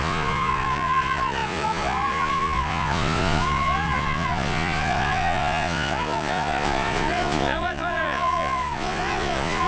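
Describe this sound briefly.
Two diesel tractor engines, a Swaraj 855 FE and a Massey Ferguson 9500, running hard under load as they pull against each other in a tug-of-war.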